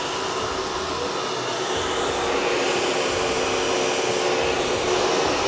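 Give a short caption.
Miele Triflex HX1 cordless stick vacuum running steadily, its motorised brush head pushed back and forth over low-pile carpet.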